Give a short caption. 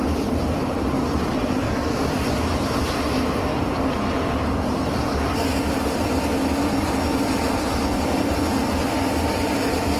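Aircraft engines running steadily on a flight line: a continuous drone with a steady whine.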